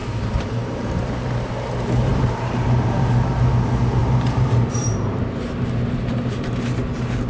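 Steady low machinery hum, with faint clicks from plastic water tubing being handled and pushed onto a fitting.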